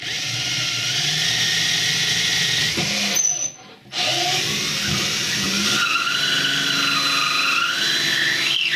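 Cordless drill spinning a saw-toothed drill bit into a plywood panel. The motor whines in two runs with a short pause about three seconds in, and in the second run the pitch wavers up and down.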